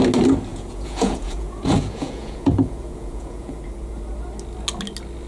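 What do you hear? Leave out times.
Plastic knocks and clicks from a fabric conditioner bottle and its cap being handled on top of a washing machine.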